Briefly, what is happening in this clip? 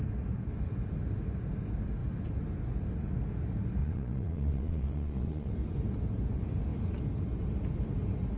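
Steady low rumble of an Airbus A380's engines and rushing airflow, heard inside the passenger cabin during the descent to land.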